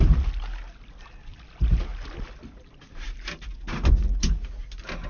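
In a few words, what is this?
boat hull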